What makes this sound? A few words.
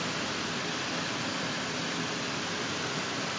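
jet engine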